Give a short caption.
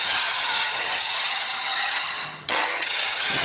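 Angle grinder running, its abrasive disc grinding scale off the surface of a steel bar to clean it for forge welding.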